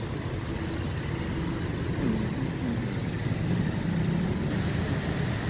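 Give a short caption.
Steady din of road traffic, with cars and motorbikes running along a busy street.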